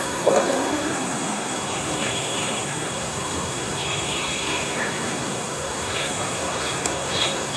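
Outdoor ambience: a steady high-pitched insect drone with scattered bird calls over it. There is a brief lower call just after the start, groups of quick falling chirps about two and four seconds in, and a few louder short calls near the end.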